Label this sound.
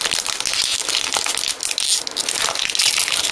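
foil wrapper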